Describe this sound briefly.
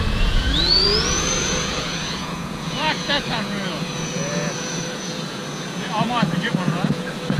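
Twin 12-blade 70 mm electric ducted fans of an RC A-10 jet whining in flight.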